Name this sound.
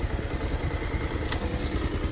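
motorcycle engine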